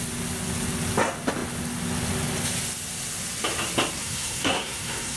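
Asparagus and water chestnuts sizzling in a hot wok, with a metal spatula knocking and scraping against the wok about five times.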